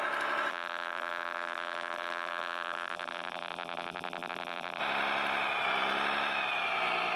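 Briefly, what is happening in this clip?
Radio-controlled Caterpillar D9 bulldozer model running with a steady engine-like drone.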